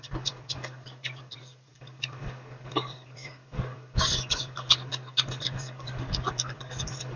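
Close-miked chewing of boiled bamboo shoots, with many irregular soft crunches, wet clicks and lip smacks, over a steady low hum.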